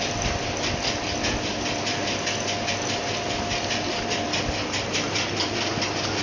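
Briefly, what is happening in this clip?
Rolling-shutter tubular motor and its gearbox running steadily, with a steady hum and a fine mechanical rattle.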